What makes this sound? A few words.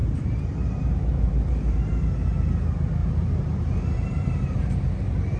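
child crying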